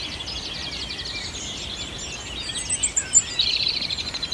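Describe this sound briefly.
Dawn chorus: many songbirds singing at once, a faint, dense tangle of overlapping songs, trills and chirps.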